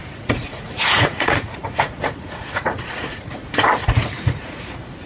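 Paper pages of a picture book being turned and handled: a few soft rustles and flaps, the clearest about a second in and again near four seconds.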